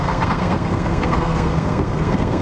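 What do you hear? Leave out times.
Onboard sound of a motorcycle lapping a race track: wind rush over a steady engine note.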